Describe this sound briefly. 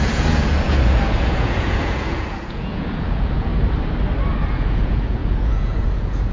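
Outdoor city-street ambience with wind rumbling on an action camera's microphone and a faint wash of traffic.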